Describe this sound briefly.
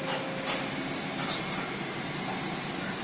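Steady factory machinery noise.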